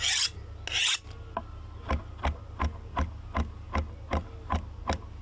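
Three rasping scrapes in the first second or so, then a steady series of sharp knocks, about three a second, each with a short ringing tone, over a low hum.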